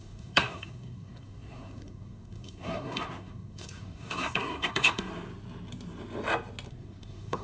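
Handling noise from a carbon-fibre road handlebar being turned over in the hands: one sharp knock a little over half a second in, then several short bursts of rubbing and scraping.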